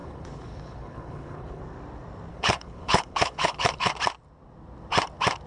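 M4-style airsoft rifle firing quick single shots: seven sharp cracks about four a second, then two more after a short pause.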